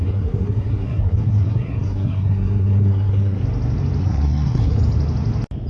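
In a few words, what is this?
birds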